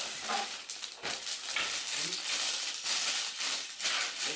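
Plastic bags of LEGO bricks crinkling and rustling as they are handled, with the loose bricks inside rattling and clicking.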